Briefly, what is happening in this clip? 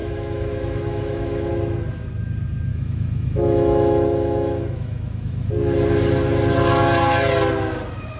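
Diesel freight locomotive's multi-note air horn sounding three blasts (long, short, long) over the rumble of the approaching train, typical of a horn signal for a crossing.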